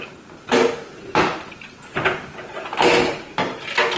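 Graphics card being worked up out of its PCIe slot with the black release tab held down: a string of sharp clicks and knocks, the loudest about three seconds in.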